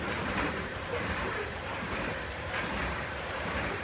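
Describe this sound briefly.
Loaded covered hopper cars of a freight grain train rolling past at close range: a steady rumble of steel wheels on rail.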